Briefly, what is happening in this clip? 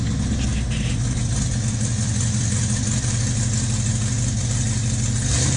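Cammed 5.3-litre LS V8 in a Chevrolet S10 running through a custom exhaust.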